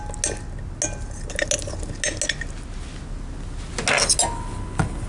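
A metal spoon clinking against a glass mixing bowl while chickpeas are stirred through harissa: a string of light clinks, each leaving a brief ring. About four seconds in comes a louder clatter, followed by a ringing tone lasting about a second.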